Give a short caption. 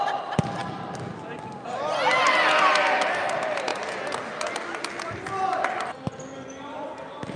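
Futsal match sounds on a hard indoor court.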